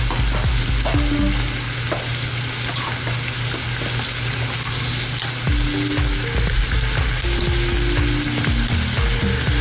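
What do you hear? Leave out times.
Diced pork, onion and shrimp paste sizzling in a nonstick wok while a wooden spatula stirs and scrapes through them, with scattered sharp clicks of the spatula against the pan.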